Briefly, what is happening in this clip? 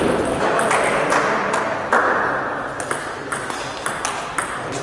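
Table tennis rally: a string of sharp clicks as the ball is struck by the paddles and bounces on the table.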